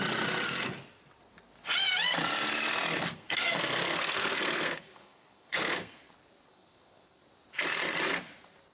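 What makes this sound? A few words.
impact driver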